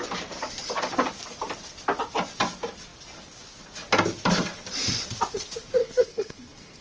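Small goat hooves tapping and scuffling on a wooden bench and wood-shavings bedding, a scatter of short sharp clicks. About three-quarters of the way through comes a quick run of five soft low clucks from a hen.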